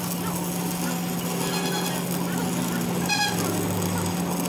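Stick arc welding inside the bore of a steel truck wheel hub: a steady crackling sizzle of the arc as weld is laid on the bore, over a constant low hum. A brief high-pitched tone about three seconds in is the loudest moment.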